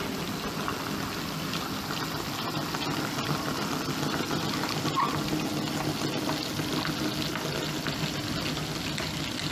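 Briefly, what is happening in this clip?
Model diesel locomotive and a train of flat wagons running along model railway track.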